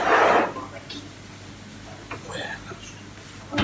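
A short breathy, whispered sound in the first second, then near-quiet with a few faint light taps of a wire whisk in a frying pan and a sharper click near the end.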